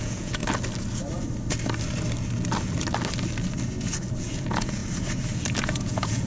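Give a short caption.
Hands crumbling dusty lumps of reused cement into a basin of water: irregular sharp crunches and crackles as the lumps break apart and pieces drop into the water.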